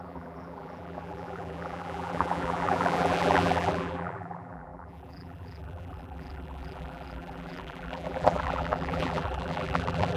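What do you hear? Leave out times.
A 2020 Mercedes-Benz GLS 580 SUV with a twin-turbo V8 drives past on a mountain road. Its engine and tyre noise swells as it approaches and fades as it moves away, several times over. The passes are short takes joined by abrupt cuts.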